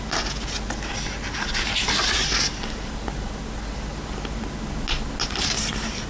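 Paper pages of a CD booklet being turned by hand: two soft swishes, about two seconds in and again near seven seconds, with a few light clicks and taps of the handling in between.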